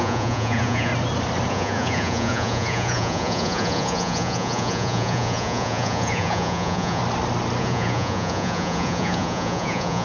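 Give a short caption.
Birds chirping in short, scattered calls over a steady low drone.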